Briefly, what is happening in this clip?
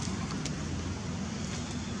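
Steady low rumble of a motor vehicle's engine running, with a few sharp clicks over it.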